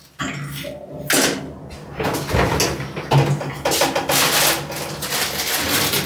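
Clicks and rustles of things being handled on and in a small refrigerator: one sharp click about one and a half seconds in, then a busy run of light clicks, knocks and rustling.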